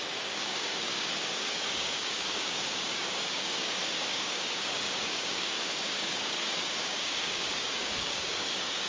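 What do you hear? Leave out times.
Steady rush of a rocky stream or small waterfall flowing.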